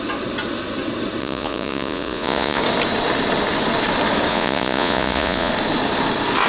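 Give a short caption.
Coleman two-burner propane camp stove.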